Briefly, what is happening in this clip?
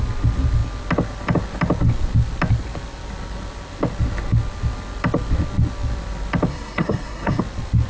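Computer mouse clicking over and over at an irregular pace, single clicks and quick double clicks, over a low rumble.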